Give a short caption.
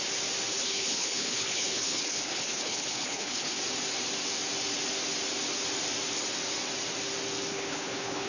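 PET bottle washing line running: a steady hiss of spraying water and churning flakes over a constant machine hum.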